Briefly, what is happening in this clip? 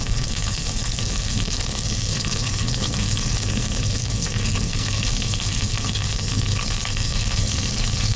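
Butter sizzling in a pan on a gas hob.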